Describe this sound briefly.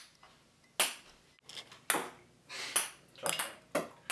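Ping-pong balls bouncing, a dozen or so sharp pings in an irregular run.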